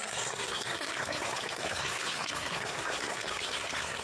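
Pot of fish curry in mustard-paste gravy boiling: a dense, steady patter of small bubbling pops and crackles.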